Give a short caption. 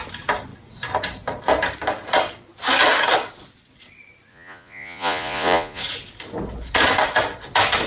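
White plastic grille and housing parts of a Xiaomi Mi Smart Standing Fan 2 Lite being handled and fitted together during assembly: an irregular clatter of plastic clicks, knocks and scrapes, coming in clusters with short quiet gaps between them.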